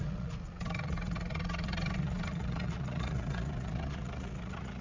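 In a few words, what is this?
tractor engine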